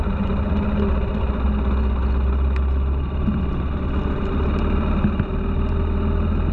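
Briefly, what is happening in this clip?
Motorcycle engine running steadily while the bike is ridden, heard close from a handlebar-mounted camera.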